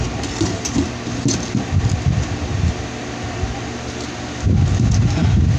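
Handling noise: scattered soft knocks and rustles, with a denser cluster about four and a half seconds in, over a steady background hum.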